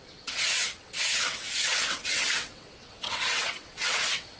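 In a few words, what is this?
rubbing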